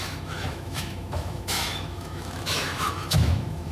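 A man breathing hard with short, sharp breaths during burpees, and one dull thud a little over three seconds in as his feet land on the exercise mat from the jump back to standing.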